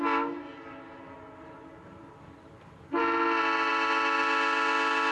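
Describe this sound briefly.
Diesel locomotive's multi-chime air horn blowing the grade-crossing signal.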